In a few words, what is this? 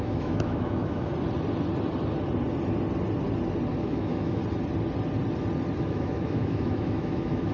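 hum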